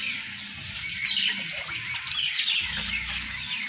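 Small birds chirping outdoors: repeated short, high, sweeping calls.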